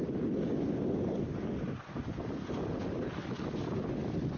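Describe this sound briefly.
Wind rushing over the microphone of a camera carried by a moving skier, a steady low rumble.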